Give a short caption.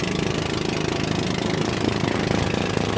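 Inboard engine of a motorised bangka outrigger boat running at cruising speed, a loud, steady, rapid knocking. Rushing wind and water noise run under it.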